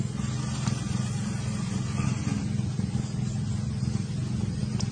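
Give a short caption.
Steady low motor hum at an even level, with no rise or fall in pitch.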